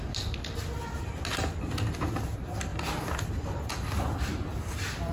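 Scattered clicks and small knocks of plastic and metal as a hose fitting is screwed onto a pressure washer and tightened by hand, over a low steady hum.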